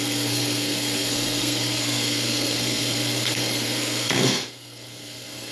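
A single short burst from a pneumatic air hammer peening the low spot of a bent big-block Chevy roller camshaft to straighten it, about two-thirds of the way in, just after a light click. A steady machine hum with a high whine runs underneath.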